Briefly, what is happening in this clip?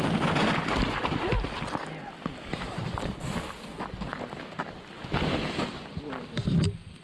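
Wind rushing over the microphone of a tandem paraglider flying low along a slope.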